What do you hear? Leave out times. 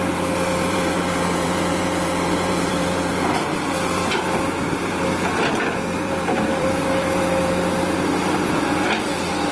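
Komatsu PC200 hydraulic excavator's diesel engine running steadily under working load, with occasional knocks and scrapes as the bucket digs through dumped rubbish and rock.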